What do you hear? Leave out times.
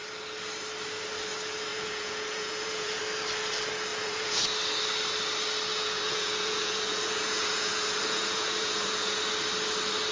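Dust-extraction vacuum running steadily with a steady tone while the orbital sander on its hose is stopped.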